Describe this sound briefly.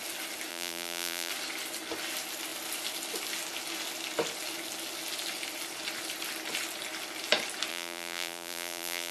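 Chicken pieces frying faintly in a pan while being stirred with a wooden spoon, with a few light knocks of the spoon against the pan. A steady low hum runs underneath.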